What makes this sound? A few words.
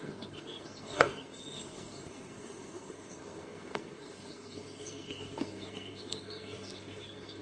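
birdsong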